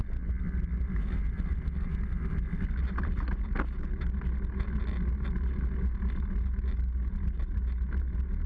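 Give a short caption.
Steady low rumble of a mountain bike's knobby tyres rolling on a concrete road and wind buffeting a seatpost-mounted action camera, with scattered short rattles and knocks as the bike and camera mount jolt over the surface.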